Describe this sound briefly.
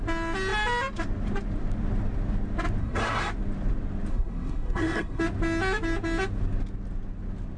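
Mitsubishi Fuso truck's diesel engine running steadily on the move, heard from the cab.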